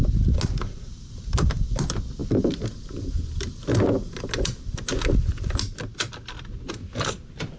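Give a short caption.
Gloved hands handling an ECM blower motor and its wiring harness on a metal-and-rubber truck bed: irregular small clicks, clinks and knocks.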